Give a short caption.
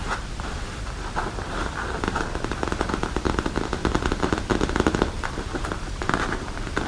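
Long natural fingernails scratching and tapping on a black leather nail cushion: dense fine ticks.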